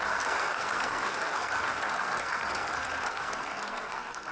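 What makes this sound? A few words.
applause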